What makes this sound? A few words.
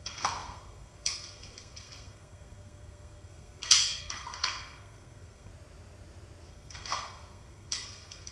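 pistol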